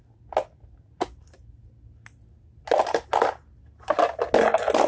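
Hard plastic nail polish case being handled: a few light clicks as a bottle goes back in and the clasp is worked, then louder rattling and clattering about two and a half seconds in and again near the end as the case is picked up and moved.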